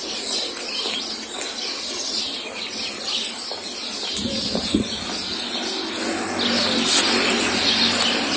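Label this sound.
birds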